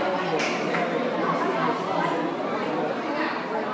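Indistinct chatter of several people talking at once, with two brief sharp sounds about half a second and a second in.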